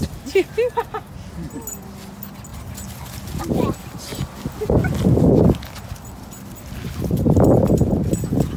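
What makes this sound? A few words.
dog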